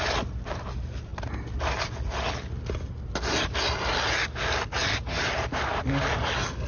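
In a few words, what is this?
scrubbing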